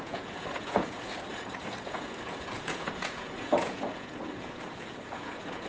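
Bengal kittens scrambling and wrestling on a plush cat tree: soft scuffling of paws and claws, with two short sharp knocks, about a second in and just before four seconds.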